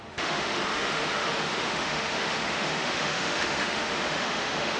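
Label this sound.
ambient noise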